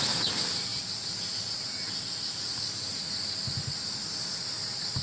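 Insects trilling steadily in a high, even drone, with a few soft low thumps about three and a half seconds in and again near the end.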